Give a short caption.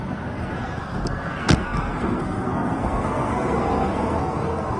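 Road traffic: cars passing on a street.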